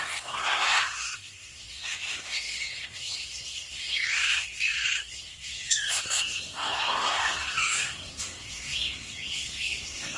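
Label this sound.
parakeet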